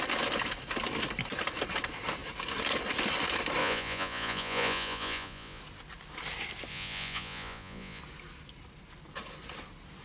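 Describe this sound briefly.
A man chewing a brisket sandwich close to the microphone.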